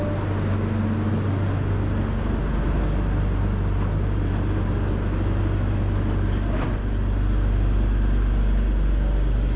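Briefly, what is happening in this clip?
Underground metro train rumbling at the platform and pulling away.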